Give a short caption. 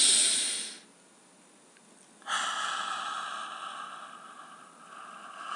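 A man's loud breathing close to the microphone.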